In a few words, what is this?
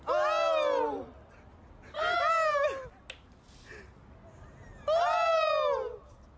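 human voice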